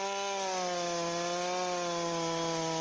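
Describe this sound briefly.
Farmertec Holzfforma G660 two-stroke chainsaw with a 36-inch bar running at full throttle in a cut through dry hardwood, its pitch sagging briefly a few times under load.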